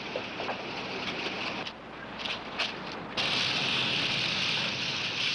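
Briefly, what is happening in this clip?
Cars driving by: a steady mix of engine and road noise.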